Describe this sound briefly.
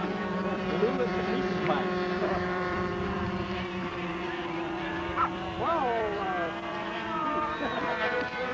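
Radio-control model airplane's small glow engine running in flight, a steady high drone whose pitch slides gradually down and jumps back up a few times as the plane flies its passes.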